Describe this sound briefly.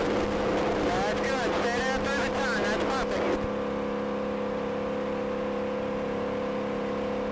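V8 engine of a NASCAR stock car heard from inside the cockpit, running steadily under load in fourth gear at about 3,000 rpm. Its pitch creeps slowly upward.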